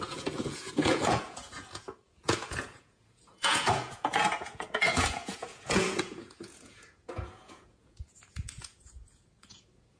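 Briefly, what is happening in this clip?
Hands handling plastic makeup packaging and containers: rustling, clicks and taps in three bursts, with silent stretches between.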